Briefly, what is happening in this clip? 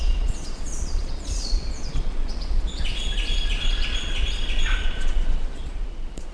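Wild birds calling: runs of short, high, downward-sweeping chirps.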